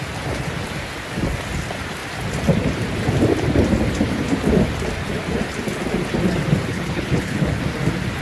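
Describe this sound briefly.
Heavy rain pouring steadily, with long rolls of thunder rumbling underneath.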